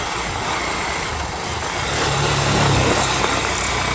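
Motorcycle engine running as the bike rides along at low speed, under a steady rush of wind and road noise on the microphone; the engine note swells a little two to three seconds in.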